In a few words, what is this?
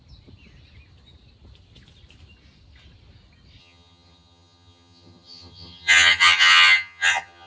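rooster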